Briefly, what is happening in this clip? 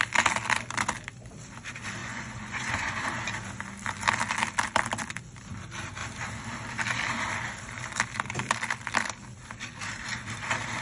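Broken ceramic tile shards clattering and scraping against each other as a gloved hand scoops, stirs and drops handfuls of them back into a wooden tray.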